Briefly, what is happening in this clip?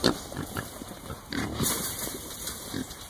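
Wild hogs grunting intermittently inside a corral trap.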